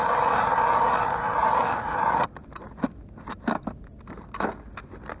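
Hand ice auger's blades grinding into river ice: a steady scraping grind that stops abruptly about two seconds in, followed by scattered short scrapes and crunches of ice.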